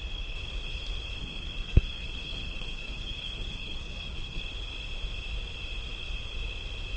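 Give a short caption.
A steady, high-pitched chorus of night insects, crickets by its sound.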